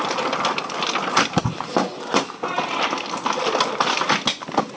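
Irregular clicks and taps over a rustling haze: handling noise from a phone held close over notebook paper.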